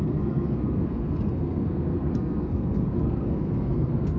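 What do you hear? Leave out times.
Steady ground-idle cabin noise aboard an Airbus A321-211 after landing: a constant low hum and rush, with a few faint clicks.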